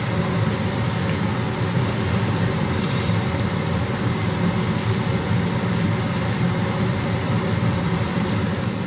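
Prawns and buttered oat cereal frying in a nonstick pan, sizzling steadily as a spatula stirs them, over a steady low hum.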